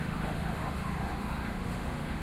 Miaoqian Rd., Qijin Dist. - walking on the Road
Hot weather, Many tourists, Various shops voices, Traffic Sound